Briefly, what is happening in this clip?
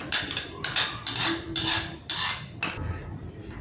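A utensil scraping cocoa cake batter out of a ceramic bowl.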